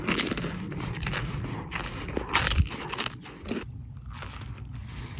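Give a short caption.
A person biting and chewing mouthfuls of a ketchup-covered corn dog, with wet mouth sounds and a string of short sharp clicks.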